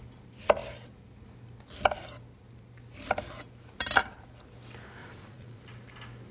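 A knife cutting limes into wedges on a wooden chopping board: a handful of separate, sharp knocks of the blade on the board, roughly a second apart, with a quick double knock about four seconds in.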